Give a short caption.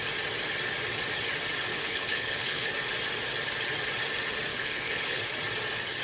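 Saddle-tank steam locomotive standing with a steady hiss of escaping steam.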